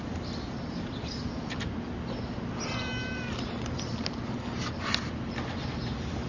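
A white stray cat meows once, a short high meow about two and a half seconds in, over a steady low rumble. A sharp click comes about four and a half seconds in.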